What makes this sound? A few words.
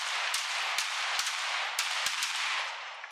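pistol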